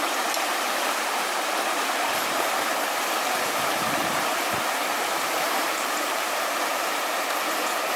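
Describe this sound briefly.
Shallow river water rushing steadily over a gravel riffle.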